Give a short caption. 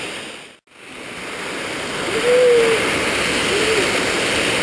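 Waterfall and mountain stream rushing steadily.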